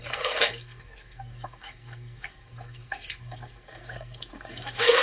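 A man drinking from a large glass mug: faint swallowing gulps, soft and evenly spaced, with a breath at the start and another near the end.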